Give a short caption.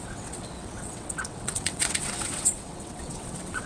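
Small songbirds at a feeder giving short, high, scattered chirps and sharp ticks at irregular intervals.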